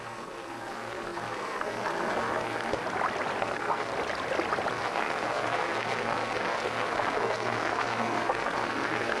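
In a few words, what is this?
river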